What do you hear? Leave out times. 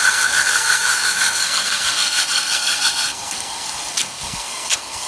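Nelson SR150 big-gun sprinkler.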